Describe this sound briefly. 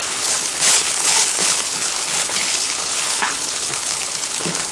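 Grated old-pumpkin pancakes sizzling and spitting in hot oil on a cauldron-lid griddle.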